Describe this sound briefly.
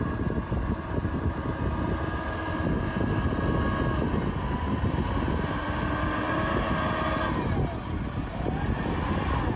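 Diesel engine of an L&T 9020 wheel loader running under load as it clears snow.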